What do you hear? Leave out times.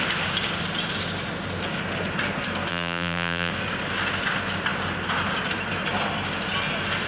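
Long-reach demolition excavator's jaws crushing the concrete of a multi-storey building, a dense crackling and crumbling with rubble pattering down, over the steady running of the machine's engine.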